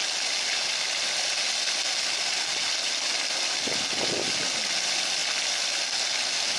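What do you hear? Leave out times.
Steady, high-pitched outdoor background hiss.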